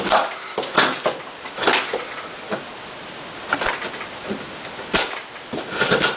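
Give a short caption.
Gerber Profile fixed-blade knife carving curls off a wooden block.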